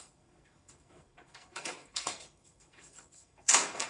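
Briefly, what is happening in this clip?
Small snack packet handled in the hands, rustling in short, irregular bursts.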